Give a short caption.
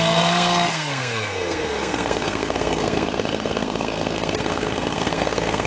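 Chainsaw running at high revs, cutting wood.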